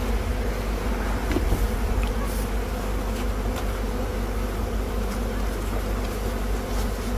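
Honeybees buzzing around an open hive, a steady even hum, with a few faint clicks.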